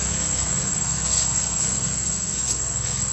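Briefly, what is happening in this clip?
Steady high-pitched insect drone over a low, constant rumble, with a few faint clicks.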